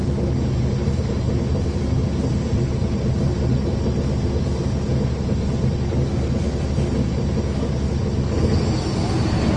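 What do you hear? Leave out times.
Caterpillar C13 diesel engine of a NABI 40-SFW transit bus running steadily, heard from inside the bus.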